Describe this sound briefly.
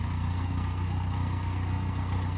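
Old farm tractor's engine running steadily as it moves a pine log held in its front-end loader.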